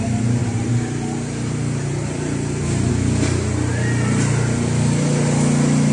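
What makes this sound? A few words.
motor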